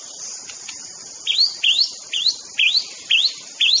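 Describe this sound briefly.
White-rumped shama singing: a string of varied whistled phrases that glide up and down.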